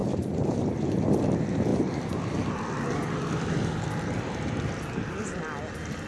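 Street traffic: a motor vehicle running past on the road, with wind rumbling on the microphone.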